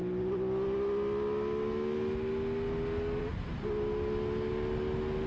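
Aprilia Tuono 660's parallel-twin engine pulling under acceleration, its pitch climbing slowly, then a brief break about three and a half seconds in as it shifts up before it runs on steadily. Low wind rumble on the microphone underneath.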